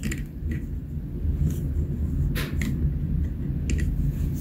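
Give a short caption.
A handful of faint, scattered clicks and rustles from pliers padded with a soft rag working the metal sarute ring on a sword's pommel, gloved hands handling the tool.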